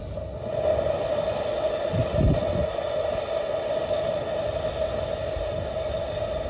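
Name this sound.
steam locomotive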